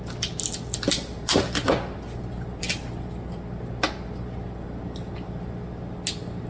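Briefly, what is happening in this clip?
Snow crab leg shells cracked and snapped apart by hand.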